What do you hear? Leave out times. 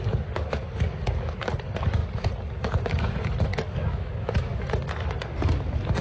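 Fireworks display firing a dense barrage.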